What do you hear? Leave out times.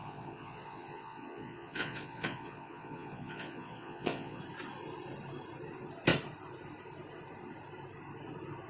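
Steady hiss, with a few sharp metal clinks as a steel ring is handled against the steel steamer pot.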